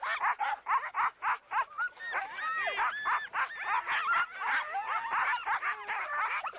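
A pack of sled dogs barking and yelping all at once, a dense overlapping chorus of high yips and barks with no pause.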